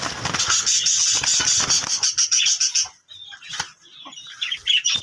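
A green parrot flapping its wings in a wire cage, a dense rustling flutter lasting about three seconds, followed by a few light clicks and rustles.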